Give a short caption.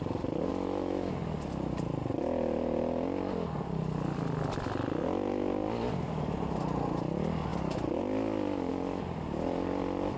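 Dirt bike engine under hard riding, revving up and dropping back over and over as the throttle is worked and gears change. A few sharp clicks stand out over it.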